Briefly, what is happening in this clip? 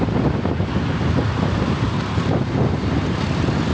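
Steady, loud road traffic noise: a dense, continuous low rumble of passing vehicles.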